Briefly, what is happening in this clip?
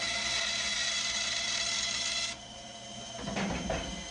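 Benchtop bandsaw ripping a wooden board: a loud steady cutting noise with a fixed whine.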